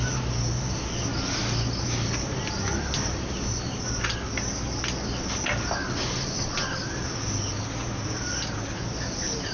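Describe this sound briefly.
Soft clicks and snaps of wild mushrooms being peeled and broken apart by hand, over a steady high-pitched insect drone.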